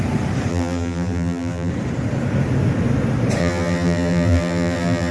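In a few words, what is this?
tram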